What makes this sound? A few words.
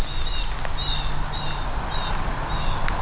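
bird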